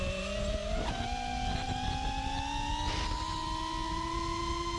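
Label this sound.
quadcopter motors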